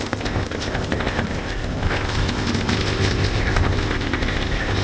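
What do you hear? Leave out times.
Trek Remedy 27.5 full-suspension mountain bike riding fast down dry dirt singletrack: steady tyre and trail noise with frequent knocks and rattles from the bike over bumps, under heavy wind rumble on the microphone.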